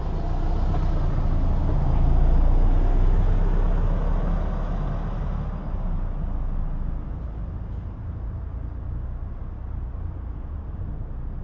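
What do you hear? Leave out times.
City road traffic rumbling steadily.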